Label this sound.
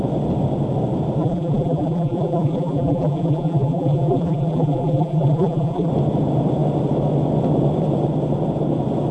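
air horn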